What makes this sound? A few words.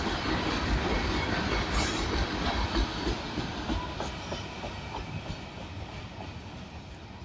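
freight train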